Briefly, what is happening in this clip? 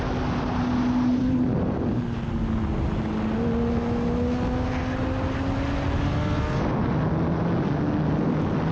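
Kawasaki ZX10R's inline-four engine under way at speed, its pitch climbing steadily through the gears and dropping back as the throttle is closed.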